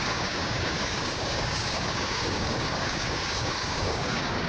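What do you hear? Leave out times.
Strong wind buffeting the camera microphone over the continuous rush and splash of water against a windsurf board moving fast through choppy water, steady with small surges.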